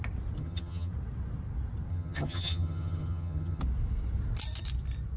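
Metal hand tools clinking and rattling against each other during engine work, with two short bright metallic clatters, about two and four and a half seconds in, over a steady low rumble.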